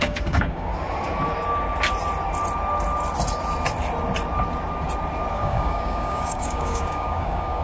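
Steady low rumble of a car's cabin noise, with scattered light clicks. About half a second in, a single high tone slides in and holds.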